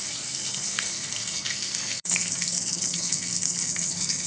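Zubaidi fish frying in hot oil in a frying pan: a steady sizzle, with a brief dropout about two seconds in. A steady low hum runs under it.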